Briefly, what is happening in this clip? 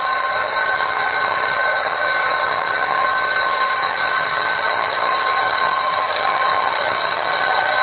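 HO scale model train of tank cars running steadily along the layout, its running and rolling noise carrying a constant high hum.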